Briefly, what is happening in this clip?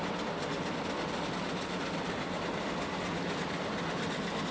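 Fowler steam road locomotive climbing a steep hill under load, its exhaust chuffing in a steady rhythm and growing steadily louder as it approaches.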